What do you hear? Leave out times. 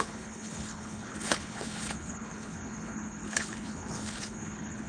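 Insects trilling steadily at a high pitch over a low steady hum, with about ten irregular sharp clicks and knocks.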